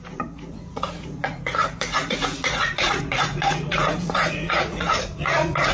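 A utensil scraping and knocking against the inside of a carved wooden mortar as pounded papaya salad is scraped out onto a plate: quick repeated scrapes, about four a second, starting a second or so in.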